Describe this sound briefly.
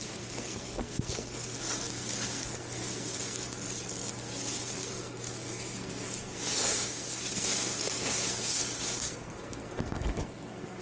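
Thin plastic shopping bags crinkling and rustling as they are handled, in uneven bursts, with a few dull knocks and a steady low hum underneath.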